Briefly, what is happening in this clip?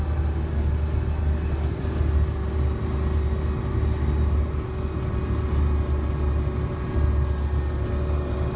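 Armoured military vehicle driving across grass: its engine and drivetrain give a loud, continuous drone and whine.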